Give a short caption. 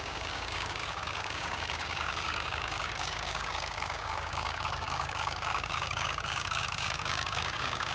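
Hawker Fury II's Bristol Centaurus 18-cylinder sleeve-valve radial engine running at low power, propeller turning, as the fighter taxis on grass.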